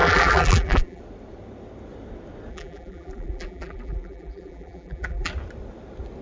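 Handling noise from a 1:18 scale die-cast model car being handled: about a second of rustling that ends in one sharp click, then a few faint light clicks and taps.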